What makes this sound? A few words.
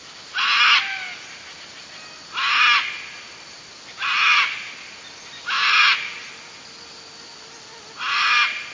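cockatoo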